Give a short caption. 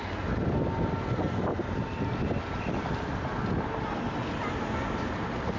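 Steady road traffic noise of passing cars.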